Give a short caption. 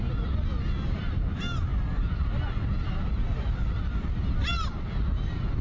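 Gulls calling, many short arched cries repeating throughout.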